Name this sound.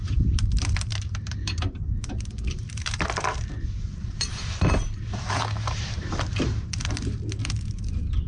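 hand tools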